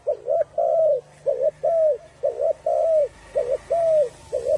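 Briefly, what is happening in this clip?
Spotted dove cooing.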